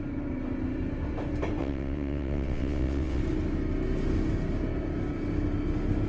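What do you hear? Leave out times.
Sotetsu 8000 series electric train's Hitachi GTO-VVVF inverter and traction motors whining in several slowly rising tones as the train accelerates.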